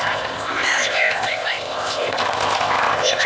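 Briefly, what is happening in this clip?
Messerschmitt Bf 108 Taifun flying past in a display.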